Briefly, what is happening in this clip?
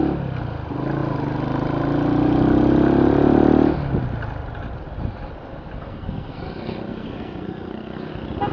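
Cruiser motorcycle engine heard from the rider's seat on the move. Its revs climb and drop back several times as it shifts up.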